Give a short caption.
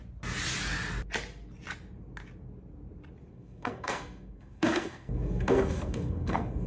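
Small plastic skincare tubes, caps and packaging handled by hand against acrylic organizer shelves: a string of sharp clicks and taps, with two longer stretches of steady low rustling.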